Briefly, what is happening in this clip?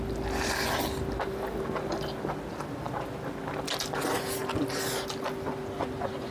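Close-up mouth sounds of people eating by hand: biting and chewing fried chicken, greens and rice, with irregular short clicks and smacks and a few longer noisy bursts. A steady hum runs underneath.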